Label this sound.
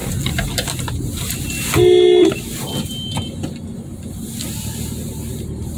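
car horn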